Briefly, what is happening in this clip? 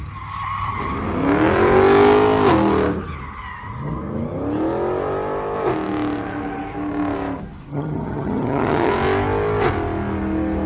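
Chevrolet Silverado pickup doing burnouts and donuts.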